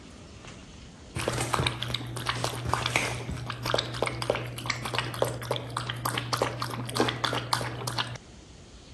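A puppy lapping water and a cat crunching dry kibble at a pet feeder: a rapid, irregular run of wet clicks and crunches over a low steady hum. It starts about one and a half seconds in and stops suddenly about seven seconds later.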